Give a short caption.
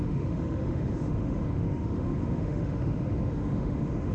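Steady cabin noise of a jet airliner climbing after takeoff: the turbofan engines and rushing airflow make an even low rumble, with a few faint steady hum tones above it.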